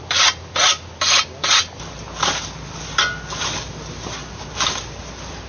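A hand tool scraping and digging in soil to uncover a buried landmine: five quick strokes, about two a second, then a few slower, fainter scrapes and a single click.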